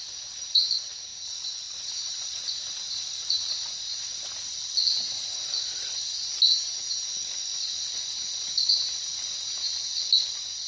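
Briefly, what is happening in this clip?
Night insect chorus: a steady high-pitched trill from many insects.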